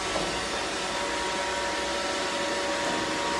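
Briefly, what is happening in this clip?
iRobot Roomba robot vacuum running as it cleans, with a steady whirring hiss from its vacuum motor and brushes and a few constant whining tones over it.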